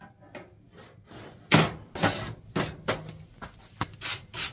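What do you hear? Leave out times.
A metal tool scraping and knocking in a wood stove.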